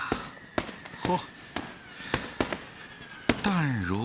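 Scattered firecracker bangs at irregular intervals, with the loudest coming near the end, over a background of festive crowd voices.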